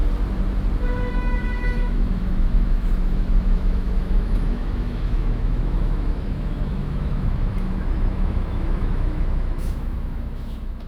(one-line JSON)
{"title": "仁愛區, Keelung City - Walking on the road", "date": "2016-07-16 18:16:00", "description": "from the station, Walking on the road, Traffic Sound, Footsteps", "latitude": "25.13", "longitude": "121.74", "altitude": "10", "timezone": "Asia/Taipei"}